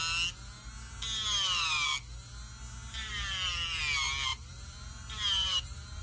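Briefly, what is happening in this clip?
SML electric nail drill grinding down an acrylic nail. Its high whine rises and falls in pitch with each pass of the bit against the nail, about five passes with short pauses between.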